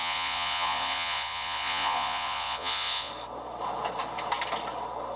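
Recorded station ambience played through a model locomotive's onboard sound system: a steady background rush, a short sharp hiss about three seconds in, then a run of light clicks and clatter.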